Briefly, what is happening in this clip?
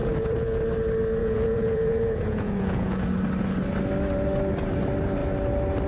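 A 2014 Kawasaki ZX-10R's inline-four engine running hard on track.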